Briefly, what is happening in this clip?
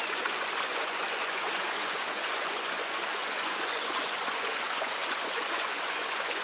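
Steady, even rush of river water flowing over a stony bed.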